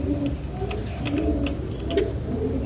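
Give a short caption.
A dove cooing, a steady run of low arched notes.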